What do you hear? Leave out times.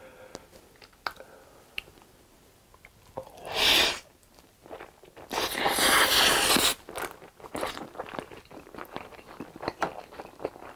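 Close-miked eating of spicy noodles: wet chewing with crunchy bites.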